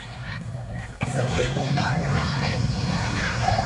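Crowd chatter in a busy street over the steady low hum of motorbike engines, starting suddenly about a second in after a brief stretch of quieter voices.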